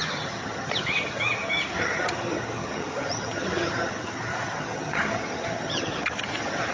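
Birds calling: scattered short chirps and quick falling whistles over a faint steady outdoor background, with a few sharp clicks in the second half.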